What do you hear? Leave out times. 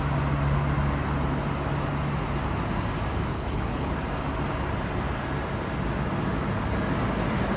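Distant jet engines of an Airbus A330-300 airliner running steadily as it taxis, a deep steady noise with a low hum underneath.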